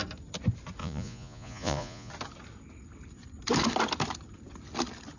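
Knocks and clunks of a plastic Coleman ice chest being handled on a boat, with a quick run of knocks about three and a half seconds in as its lid is lifted.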